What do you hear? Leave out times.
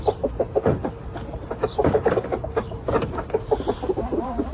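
Chickens clucking in quick, short calls, with a few sharp knocks in between.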